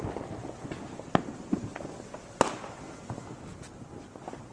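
Fireworks going off: a scattered series of sharp bangs and pops, the two loudest about one and a half and two and a half seconds in.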